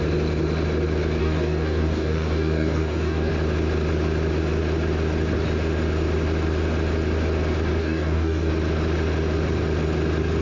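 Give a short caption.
John Deere 1025R compact tractor's three-cylinder diesel engine running steadily at an unchanging speed.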